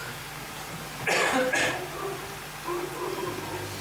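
A man coughing twice into his hand: two short coughs about half a second apart.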